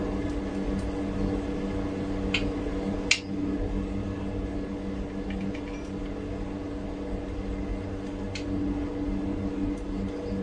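Steady low hum of background machinery, with a few sharp light clicks from a spirit level and metal shelf bracket being handled against the wall, the loudest about three seconds in.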